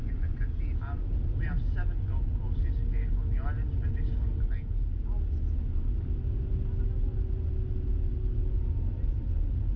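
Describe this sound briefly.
Steady low road rumble inside a moving vehicle, with indistinct voices coming and going over it.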